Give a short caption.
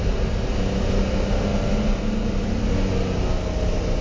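Race car engine heard from inside the stripped cockpit, its pitch rising and falling as it accelerates and slows through the corners, over steady road and wind noise.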